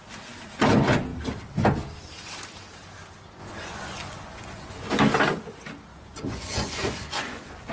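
Classic Mini's metal fuel tank being wiggled out of the boot by hand: sharp knocks of the tank against the boot's sheet metal about a second in and again a second later, a cluster of knocks about five seconds in, then a stretch of scraping and rattling.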